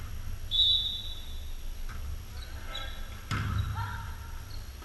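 A volleyball struck by hand, a sharp slap with gym echo about three and a half seconds in. Earlier there is a short high tone about a second in, and players call out now and then.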